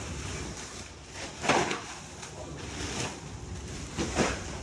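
Cargo being unloaded by hand: three dull knocks and scrapes of loads being set down or tossed, about a second and a half apart, the first the loudest, over a low steady rumble.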